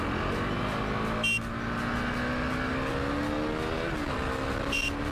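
Motorcycle engine pulling in gear, its note rising slowly and then dropping with a gear change about four seconds in, over a steady low rush of wind and road noise. Two short high beeps, about one and a half seconds in and near the end.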